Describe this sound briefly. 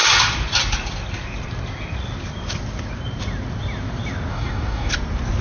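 Slingshot shot with GZK flat bands: a sharp snap as the bands are released.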